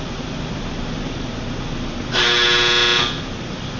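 A single steady horn-like honk about a second long, a little past the middle, over a low steady room hum.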